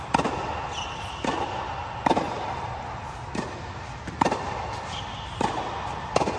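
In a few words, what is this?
tennis ball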